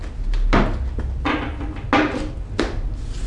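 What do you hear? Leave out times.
Tarot cards being handled and laid down on a table.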